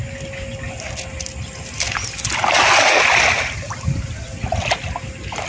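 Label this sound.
net splash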